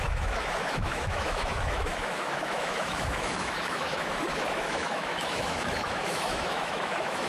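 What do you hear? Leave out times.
Steady rush of flowing creek water.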